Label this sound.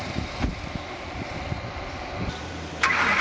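truck engine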